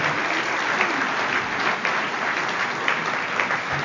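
Audience applauding, a dense, steady patter of many hands clapping in a hall.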